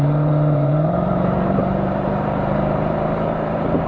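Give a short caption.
Exhaust note of a 2003 Mercedes-Benz SL500's 5.0-litre V8, recorded at the tailpipe while driving.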